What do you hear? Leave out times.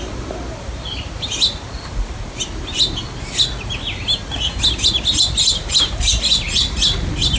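Small birds chirping.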